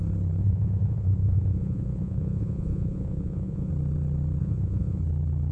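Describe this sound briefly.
Yamaha MT-07's parallel-twin engine heard from the rider's seat.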